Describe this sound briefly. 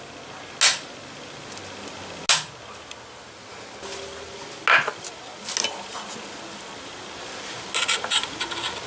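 A tiny metal knife strikes a glass cutting board as it chops boiled egg.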